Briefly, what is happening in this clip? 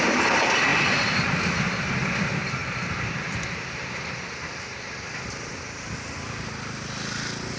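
Locomotive-hauled passenger train passing at speed.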